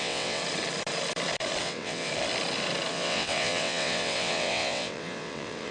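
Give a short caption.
Large ash bowl spinning on a wood lathe while a turning tool cuts its inside wall: a continuous cutting noise of shavings coming off that swells and eases over several passes.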